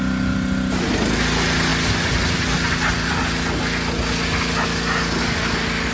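Craftsman pressure washer running steadily. About half a second in, the spray starts with a loud hiss of the water jet on concrete, and the machine's running note drops slightly as it takes the load.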